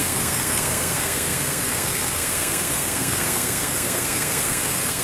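Small waterfall cascading over rocks into a churning pool: a steady, full rush of falling water. A soft piano note sounds at the very start, and piano notes come back just before the end.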